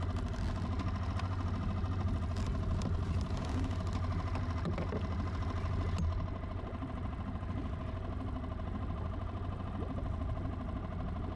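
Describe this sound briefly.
Small Mercury outboard motor idling steadily.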